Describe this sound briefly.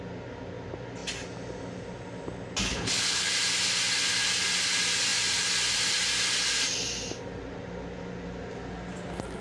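M7 railcar toilet going through its flush cycle: three hissing bursts.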